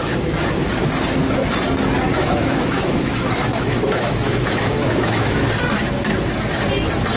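Long metal spatula stirring and scraping chicken karahi in a wide iron karahi, clinking against the pan again and again over the sizzle of the bubbling curry and a steady low rumble.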